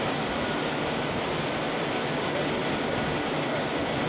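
Steady rushing noise inside a moving car's cabin: road and engine noise at an even level, with no distinct knocks or changes.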